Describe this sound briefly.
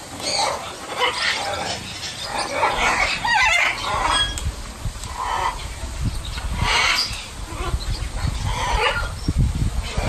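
Parrots calling from the aviaries: scattered harsh squawks and screeches from several birds.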